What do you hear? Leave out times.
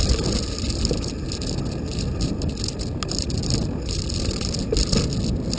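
Onboard sound of a bicycle being ridden along a road.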